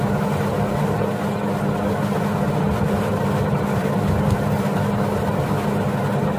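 Steady low mechanical hum of background noise, with one short click about four and a half seconds in.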